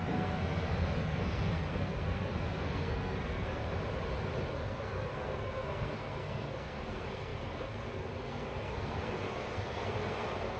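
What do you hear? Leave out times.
A Boeing 777-300ER's General Electric GE90-115B turbofan engines spooling up for takeoff.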